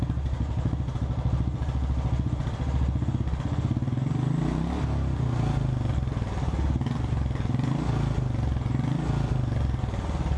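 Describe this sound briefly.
Royal Enfield BS3 single-cylinder engine firing up through its stock exhaust and ticking over with a steady thump.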